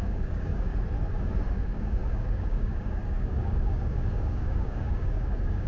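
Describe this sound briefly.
Steady low rumble of a passenger carriage running at speed, wheels on the rails, heard from inside the carriage.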